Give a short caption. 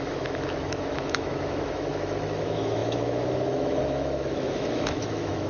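Car engine and road noise heard from inside the cabin while driving slowly: a steady low hum, with a few faint clicks.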